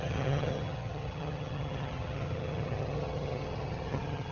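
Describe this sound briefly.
2010 Bobcat S220 skid steer loader's diesel engine idling.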